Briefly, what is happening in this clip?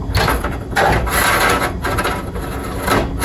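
Handling noise from installing a pinball topper: its wire bundle being fed down through a hole in the top of the backbox and the sheet-metal topper rubbing and knocking against the cabinet. It comes as a series of short scrapes and light knocks.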